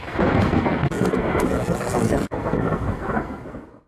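A loud, rumbling noise with sharp crackles. It drops out abruptly about two and a half seconds in, comes back quieter and fades away near the end.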